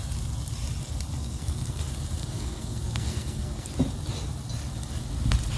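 Hamburger patties sizzling on a small round grill, with a few faint crackles, over a low rumble of wind on the microphone.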